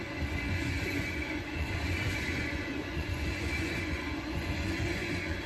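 Freight train of open-top coal cars rolling past close by: a steady rumble of steel wheels on the rails with a faint thin high squeal from the wheels.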